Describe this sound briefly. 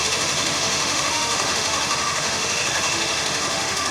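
HMT 2522 tractor's diesel engine running steadily with an even, rapid knocking beat while working a flooded paddy field.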